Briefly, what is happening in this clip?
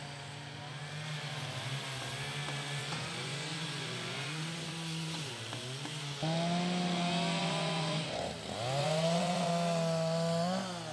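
Two-stroke chainsaw running and cutting into a wooden log, its engine pitch rising and falling as the carver works the blade in and out.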